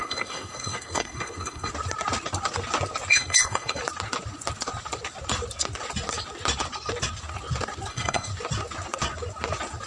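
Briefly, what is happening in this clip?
Hand screwdriver driving wood screws to fasten a 12-inch speaker driver into a plywood cabinet: scattered small clicks and scrapes of the screws and tool.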